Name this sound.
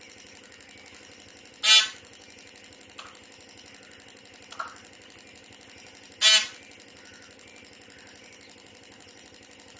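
peafowl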